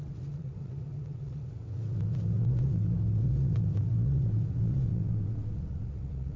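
Car engine running at low revs while driving, a low steady hum that swells and wavers up and down in pitch from about one and a half to four and a half seconds in, then settles back.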